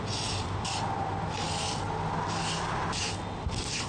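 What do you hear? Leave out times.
Potato grated on a handheld grater into a glass bowl: a long run of quick, repeated strokes.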